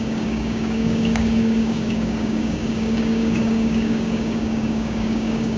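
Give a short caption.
Steady low mechanical hum from kitchen equipment.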